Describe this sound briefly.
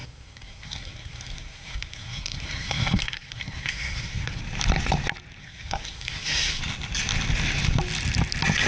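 Skis running through powder snow, with wind buffeting the microphone and a rising and falling hiss and rumble.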